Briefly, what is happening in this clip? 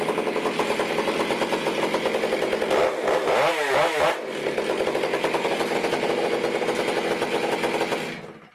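Modified Stihl MS661 two-stroke chainsaw on a chainsaw mill running at high speed, its pitch dipping and rising.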